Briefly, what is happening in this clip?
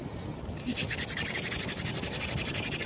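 Hand-drill spindle spun rapidly back and forth between the palms, the wooden shaft grinding into a chaga fungus hearth under hard downward pressure with a fast rhythmic rasp. It comes in three runs broken by short pauses as the hands go back to the top of the spindle.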